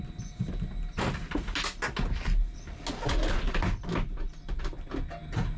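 A run of irregular knocks and clicks, with a faint steady low hum coming in about two-thirds of the way through as it all fades out.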